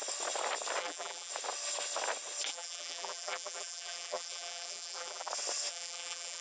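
Heat gun blowing a steady hiss over wet epoxy resin, with scattered light clicks and one sharper click a little over two seconds in.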